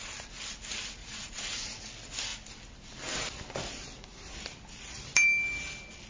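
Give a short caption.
Small paint roller rolling wet paint over a cabinet door, a sticky swishing hiss with each back-and-forth stroke.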